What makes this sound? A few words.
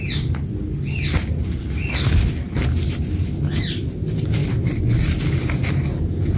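parakeet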